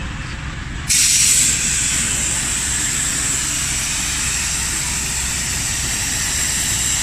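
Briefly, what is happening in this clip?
Compressed-air paint spray gun being triggered.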